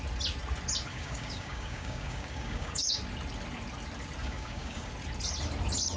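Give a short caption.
Aviary finches and canaries chirping and twittering.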